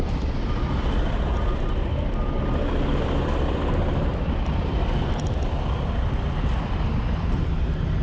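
Steady low engine rumble of idling trucks and a forklift, which drives up near the end carrying a pallet load.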